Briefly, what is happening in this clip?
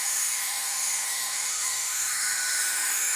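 Small Wahl electric hair clipper buzzing steadily as its blade trims short hair up the nape.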